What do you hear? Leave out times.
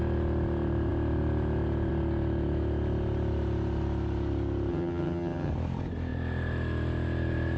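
Motorcycle engine of a sidecar tricycle running steadily under way. Its pitch changes in steps a few times.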